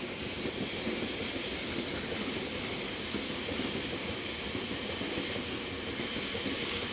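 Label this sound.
train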